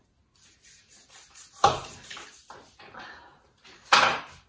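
Knife cutting shortbread cookies against a hard surface: two sharp knocks about two seconds apart, the second a little longer, with quieter scraping and rustling between.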